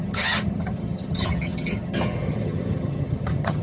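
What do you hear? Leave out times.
Steel guitar string being drawn by hand through the tuning pegs.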